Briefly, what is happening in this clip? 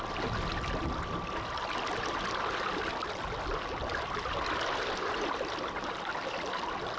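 Water rushing and splashing along the hull of a small boat under way, with the faint steady whine of an ePropulsion Spirit 1.0 Plus electric outboard motor running throughout.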